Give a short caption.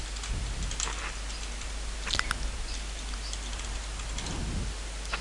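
Typing on a computer keyboard: irregular, scattered key clicks.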